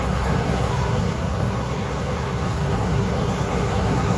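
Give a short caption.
Westinghouse WGen5300 portable generator's single-cylinder four-stroke engine running steadily at constant governed speed.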